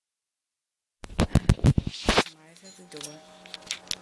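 A run of knocks and clatter about a second in, like the camera being handled on the bed, then faint voices from elsewhere in the house.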